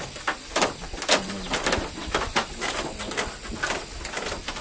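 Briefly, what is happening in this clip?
Wooden plank door being handled and fitted into its wooden frame: scattered light knocks, taps and clatter of wood on wood.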